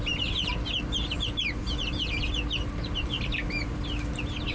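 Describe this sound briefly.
A flock of young chicks peeping: many short, high-pitched cheeps in quick, overlapping succession, over a steady low hum.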